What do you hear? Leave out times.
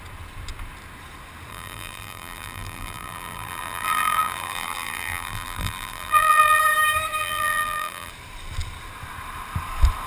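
Wind rushing over a helmet-mounted camera's microphone and tyre hiss on wet asphalt as a mountain bike rolls down a road, with frequent low thuds from bumps.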